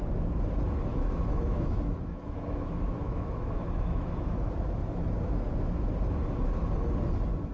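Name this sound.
ambient noise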